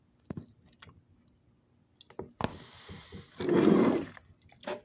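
A few sharp clicks from eating, mouth and utensil sounds, then about three and a half seconds in a loud rush of noise lasting under a second.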